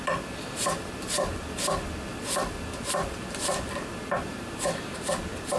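Gyuto knife rough-chopping an onion on an end-grain larch wood cutting board: a steady run of about eleven sharp knife strikes on the wood, roughly two a second.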